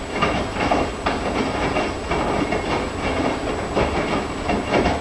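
Front-loading washing machine in its wash cycle, the drum tumbling wet laundry: water sloshing and splashing against the door glass in an uneven churning rhythm.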